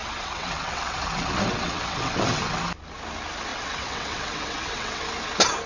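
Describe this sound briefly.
Diesel engine of an Isuzu Giga FVZ self-loader truck running steadily while the truck stands jacked up on its hydraulic outrigger legs with the deck tilted down.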